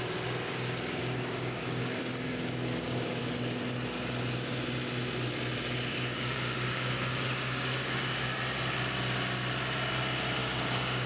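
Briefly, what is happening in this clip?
Diesel farm tractor engines running steadily while pulling mouldboard ploughs through wet, muddy ground.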